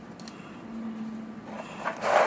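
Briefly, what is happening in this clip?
Hands handling a stiff leather panel, with short rustles and three sharp clicks of small metal bag feet being fitted, over a faint steady hum.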